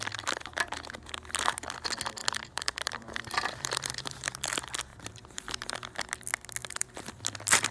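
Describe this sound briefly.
Thin clear plastic bag crinkling and crackling in the hands as a small die-cast toy car is worked out of it.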